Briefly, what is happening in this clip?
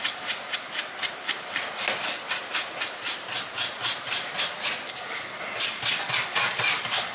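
Flat paintbrush dry-brushing paint over plaster model rock.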